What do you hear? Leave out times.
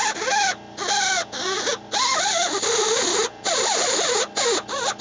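Die grinder with a small abrasive wheel grinding down the weld on a cast iron steady rest, its whine sliding up and down as the wheel bites, in short runs broken off abruptly several times.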